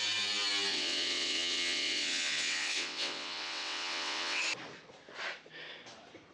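Grinder cutting aluminium alloy hull sheet: a loud, hissing motor whine that cuts off suddenly about two-thirds of the way through, followed by a few quieter knocks.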